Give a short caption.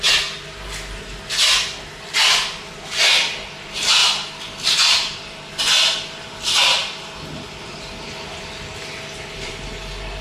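Water splashing and sloshing in a shallow plastic tub around a handled arowana.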